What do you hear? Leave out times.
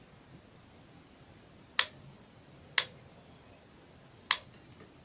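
Hot glue gun's trigger clicking as it is squeezed to feed glue.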